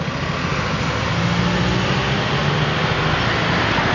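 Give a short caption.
Cars driving over a railway level crossing one after another.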